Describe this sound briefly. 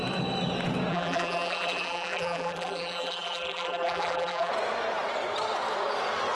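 Basketball game in a large sports hall: a ball bouncing on the hardwood court under loud, continuous crowd noise with shouting.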